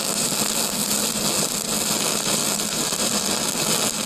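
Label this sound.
noise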